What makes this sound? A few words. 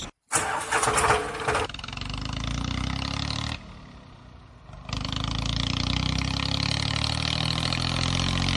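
tractor engine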